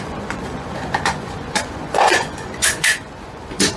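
Workshop handling noise: about seven short, sharp clicks and knocks at irregular intervals as tools and case parts are handled, the loudest about two and three seconds in.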